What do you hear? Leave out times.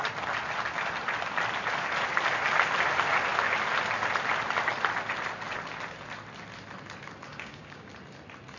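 Crowd applauding.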